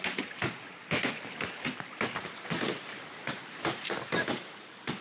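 An irregular series of sharp striking blows, about two or three a second, some with a short ring.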